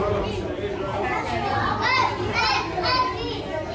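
Background chatter of several voices, with high children's voices standing out from about one and a half seconds in.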